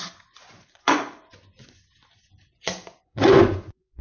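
A butane deodorant aerosol sprayed in two short hissing bursts into an empty plastic bottle, charging it with a butane-air mix. Near the end come a sharp click and then a louder, deeper burst.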